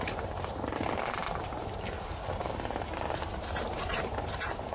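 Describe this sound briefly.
Bats squeaking inside a wall cavity: rapid, high-pitched chee-chee chirps in bursts.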